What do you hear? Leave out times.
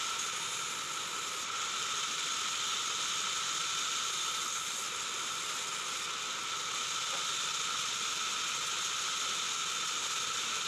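Vertical bandsaw running steadily with a high whine, its blade sawing short lengths of log.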